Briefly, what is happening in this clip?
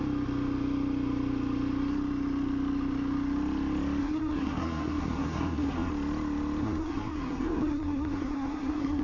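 Suzuki DR-Z400E's single-cylinder four-stroke engine running steadily as the bike rides up a sand track.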